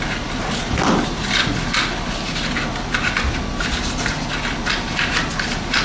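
Paper cutout puppets being slid and handled against a paper backdrop: scattered light rustles and clicks, the sharpest about a second in, about two seconds in and near the end.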